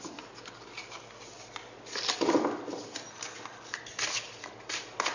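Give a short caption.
A deck of tarot cards shuffled by hand, overhand: an uneven run of quick papery slaps and swishes as small packets of cards are dropped from one hand onto the other.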